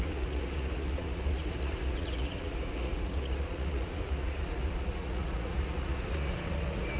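Outdoor ambience: wind rumbling on the microphone with a steady faint hum underneath and a few brief bird chirps.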